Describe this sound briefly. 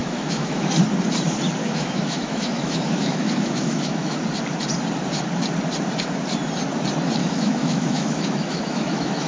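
Steady low outdoor rush beside a creek, with many faint light ticks and chirps.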